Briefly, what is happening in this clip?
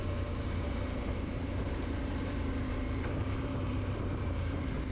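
Motorcycle engine running steadily while riding a dirt trail, its note rising and falling a little with the throttle over a constant rush of noise.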